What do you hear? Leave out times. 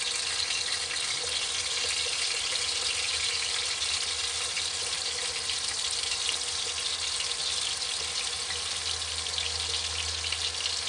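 Chopped onions sizzling steadily in hot olive oil in an aluminium pot, frying until they turn brown.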